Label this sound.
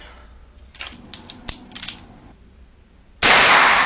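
rifle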